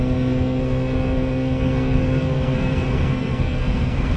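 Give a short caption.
Kawasaki Ninja ZX-10R's inline-four engine running under way at a fairly steady pitch.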